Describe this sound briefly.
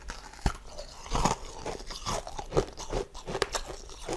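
Hard ice being bitten and chewed close to the microphone: a dense run of sharp crunches and crackles.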